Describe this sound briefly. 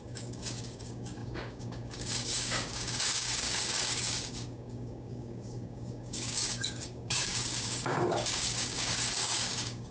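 Metal kitchenware clinking and clattering in several separate bursts.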